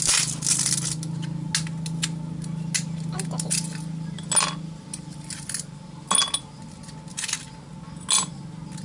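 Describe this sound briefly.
Ice cubes being dropped one at a time into a drinking glass, each landing with a sharp clink, about eight in all, after a burst of crackling as the cubes are broken loose from a plastic ice tray.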